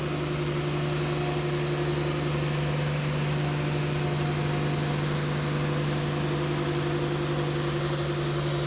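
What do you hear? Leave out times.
International Harvester 1566's turbocharged six-cylinder diesel engine running hard under full load, dragging a tractor-pull sled at steady engine speed.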